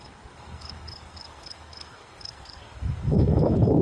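A rough rustling, tearing sound about three seconds in, lasting about a second, as a weed (a dandelion) is pulled out of the soil by its roots. Behind it, an insect chirps steadily in short, high, even chirps, about three or four a second.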